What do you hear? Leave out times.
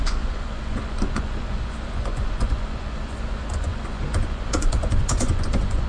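Typing on a computer keyboard: faint, irregular key clicks in short runs with pauses between them.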